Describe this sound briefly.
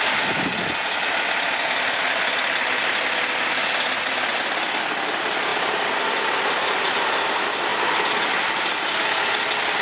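Pierce fire engine's diesel engine idling with a steady rumble and hiss.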